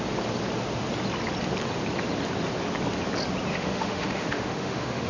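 Lake water lapping and splashing gently around a swimmer: a steady wash with small scattered splashes.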